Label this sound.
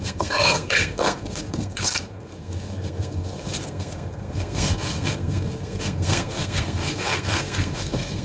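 spoon stirring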